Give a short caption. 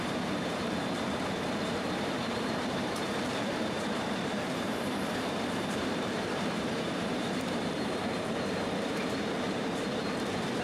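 Inside a 2002 Blue Bird CS transit bus with a Cummins ISC diesel, cruising at highway speed: a loud, steady rumble of engine, tyres and wind with a thin high whine.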